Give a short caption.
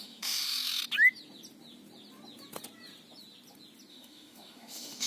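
Male common iora giving harsh, rasping scold calls (ngekrek).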